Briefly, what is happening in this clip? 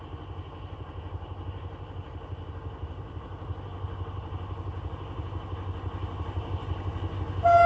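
DE24000-class diesel-electric locomotive with a Pielstick 16 PA4 V185 engine approaching with empty flat wagons, its engine rumble growing steadily louder.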